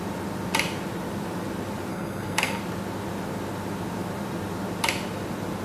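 Three short sharp clicks, spaced about two seconds apart, over a faint steady electrical hum.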